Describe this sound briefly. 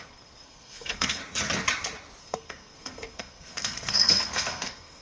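Sika deer's hooves clattering on the wire-mesh floor of a steel box trap as it moves about inside the cage, in three bouts of rapid clicking and rattling.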